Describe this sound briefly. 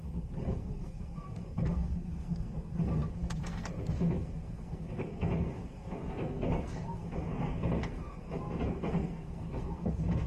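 Running noise of a moving train heard inside a sleeper express carriage.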